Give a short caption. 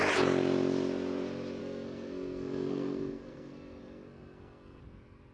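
Motorcycle engine running at steady revs.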